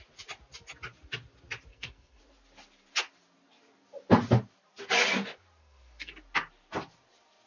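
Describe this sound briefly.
Irregular clicks, knocks and scrapes of an old cordless drill's plastic and metal housing being handled on a wooden workbench, with a screwdriver working at the housing screws.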